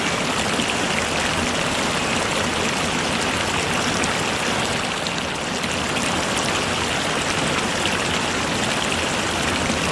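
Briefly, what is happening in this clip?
Steady rainfall, an even hiss of falling rain with no change through the whole stretch.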